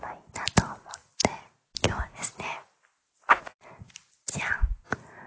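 A woman whispering in Japanese close to a handheld recorder's microphones, in short phrases with sharp clicks between them.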